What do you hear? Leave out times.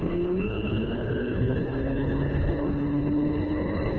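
Team Corally Kronos XP 6S brushless monster truck running flat out, heard from its onboard camera: a high motor and drivetrain whine over rushing wind and tyre noise.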